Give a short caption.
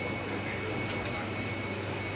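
Steady electrical hum of kitchen equipment with a constant high whine above it, and faint voices in the background.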